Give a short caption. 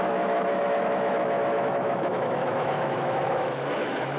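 Two-stroke racing snowmobile engines running at high revs, a steady high whine whose pitch wavers a little.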